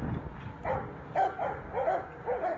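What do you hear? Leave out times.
Dogs barking in short, high yips.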